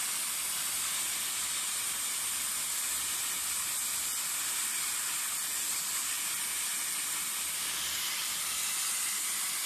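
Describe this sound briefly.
Steady hiss of high-pressure hot-water jets from a pressure washer's four-nozzle spray head blasting a steel wire rope.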